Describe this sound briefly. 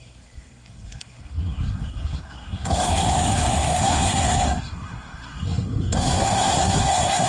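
Flamethrower exhaust on an air-cooled VW Beetle firing repeatedly.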